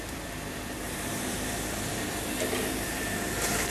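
Steady low hum and hiss of a running kitchen gas range, with faint scraping near the end as a spoon starts stirring the tomato sauce in the aluminium pan.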